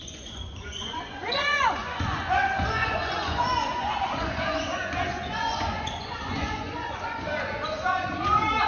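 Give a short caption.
A basketball dribbled on a hardwood gym floor during live play, with players and spectators calling out over it in an echoing gym.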